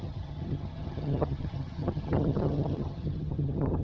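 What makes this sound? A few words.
wind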